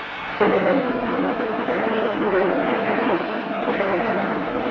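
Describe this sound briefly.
Coal pouring down a coaling-tower chute into a steam locomotive's tender. A quieter noise builds.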